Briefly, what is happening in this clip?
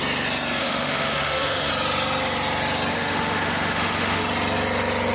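Lister Petter 5 kVA silent-type diesel generator running steadily under load, powering a 1.5-ton window air conditioner.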